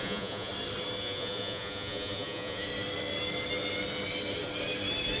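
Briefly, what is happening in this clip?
Logik front-loading washing machine spinning up: the motor and drum whine rises steadily in pitch and grows louder as the spin speed climbs.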